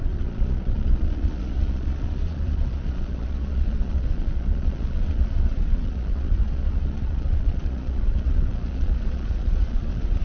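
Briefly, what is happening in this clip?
Car heard from inside the cabin: a steady low hum while it stands still.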